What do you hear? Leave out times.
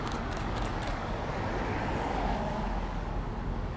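Street traffic on a wet road: cars passing with the hiss of tyres on wet asphalt, swelling and fading as each goes by, over a low rumble of wind on the microphone.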